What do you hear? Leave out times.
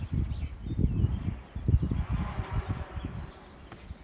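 Handheld phone microphone picking up low thumping rumbles from wind and footsteps through grass.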